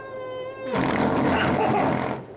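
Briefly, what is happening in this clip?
A child laughing hard in two fits, breathy bursts breaking into quick runs of ha-ha pulses, with a short squeaky tone just before the first fit.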